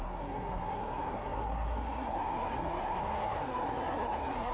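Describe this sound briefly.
Volvo B7TL double-decker bus heard from inside the saloon, its 7-litre six-cylinder engine and driveline running with a steady high whine, the 'hoover' sound.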